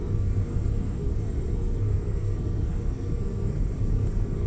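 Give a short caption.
Steady low background rumble.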